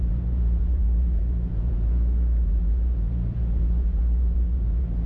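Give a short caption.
Twin MAN V8 marine diesels driving Marine Jet Power waterjets, running steadily at speed, mixed with the rush of the wake water and wind on the microphone.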